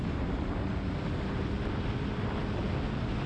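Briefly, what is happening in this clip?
Loud, steady wind rush on the microphone of a moving Yamaha YG1 motorcycle, with the bike's small two-stroke single-cylinder engine running underneath.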